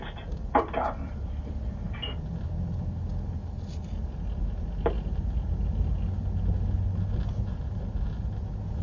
train approaching Puttgarden main station (there is only one).
as the train rolls off from the ferry, the motor roars, the rails ratter, and the conductor proves to be multilingual...